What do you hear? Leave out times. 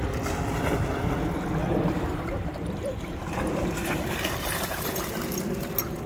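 Water splashing and sloshing steadily as a dog plays in it.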